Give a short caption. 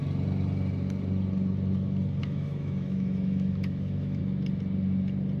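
A motor running steadily with a low hum, with a few faint light clicks from the metal speedometer being handled.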